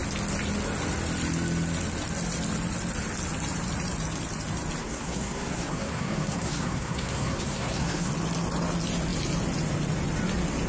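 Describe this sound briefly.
A jet of water sprayed over tree and plant leaves: a steady hiss and patter of water striking the foliage.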